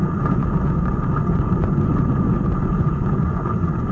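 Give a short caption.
Steady rumble of wind on a bicycle-mounted action camera's microphone mixed with bicycle tyres rolling over a gravel path.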